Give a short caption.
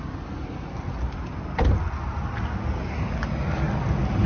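A Rivian R1T's rear door shut with a sharp thump.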